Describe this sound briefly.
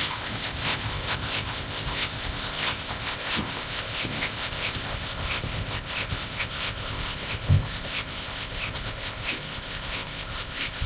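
Steady, rapid rhythmic scraping from a motor-driven part of a student-built chain-reaction machine, with a low steady hum beneath it.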